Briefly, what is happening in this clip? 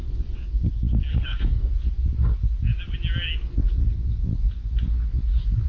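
Several short, wavering high-pitched vocal sounds, quiet voices or laughter, over a steady low rumble.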